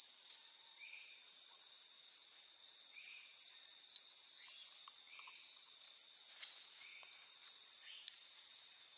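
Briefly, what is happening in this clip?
A steady insect chorus, one continuous high-pitched buzz that never lets up.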